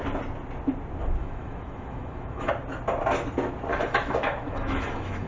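Kitchen utensils and fittings being handled as someone rummages for a scoop: a run of small clicks and clatters from about two and a half seconds in, then one loud knock near the end.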